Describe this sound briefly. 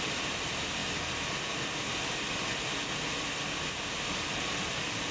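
A steady, bright hiss that never changes, with no other sound standing out.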